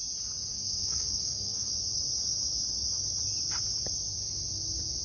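Cicadas buzzing: a loud, steady, high-pitched drone that does not let up.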